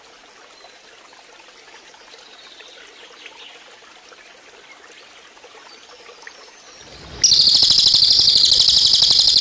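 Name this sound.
crested jay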